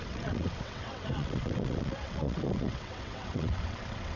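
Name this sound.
reversing alarm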